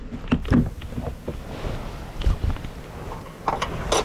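Scattered knocks and plastic clicks as a UPVC glazing bead is prised loose from the window frame with a flat scraper. There is a heavier knock a bit under half a second in and a sharp click about three and a half seconds in.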